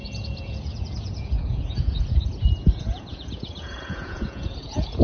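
Several wild birds singing and calling in quick, high chirps and trills, over a low, uneven rumble of wind on the microphone that gusts loudest about two and a half seconds in.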